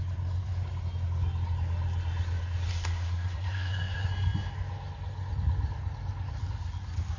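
A steady low rumble, with a single click about three seconds in and a brief high tone lasting about a second just after it.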